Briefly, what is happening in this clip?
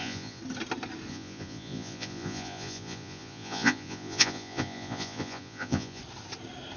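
Handling noise from an acoustic guitar being picked up and settled into place: soft knocks, taps and rubbing against the body and strings.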